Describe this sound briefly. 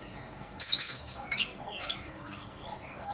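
Blue-crowned hanging parrot (serindit) chirping: rapid runs of short, very high-pitched calls, broken by brief pauses.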